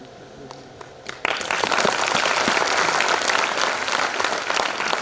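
Audience applause and clapping that breaks out suddenly about a second in, from many hands, and begins to thin near the end.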